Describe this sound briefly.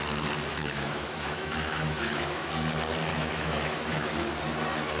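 Radio-controlled aerobatic helicopter flying hard 3D manoeuvres: the rotor and motor hold a steady droning pitch while the blades swish and whoosh as it flips and tumbles.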